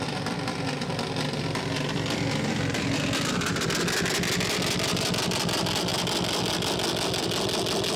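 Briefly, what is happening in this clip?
Supertwin Top Fuel drag bike's engine idling with a fast, even pulse.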